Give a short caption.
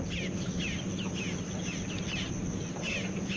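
Birds calling outdoors.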